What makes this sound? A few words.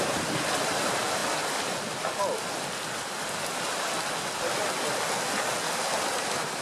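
rain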